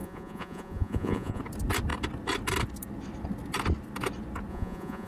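Small lock pins being tipped out of a Medeco biaxial cam lock's core and handled onto a pin tray: a scatter of light metallic clicks and clinks, with a sharper knock about four seconds in.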